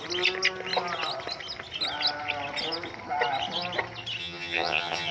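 A flock of young chickens peeping and chirping as they crowd a handful of grain, with a few longer, drawn-out calls among the short chirps.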